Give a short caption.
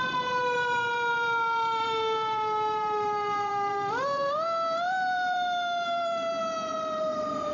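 Two fire engine sirens. First a siren wails up and down over traffic noise.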